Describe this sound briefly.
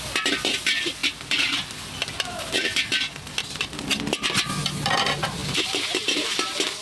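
Char koay teow frying in a wok: a metal ladle scraping and clanking against the wok in quick, uneven strokes over steady sizzling.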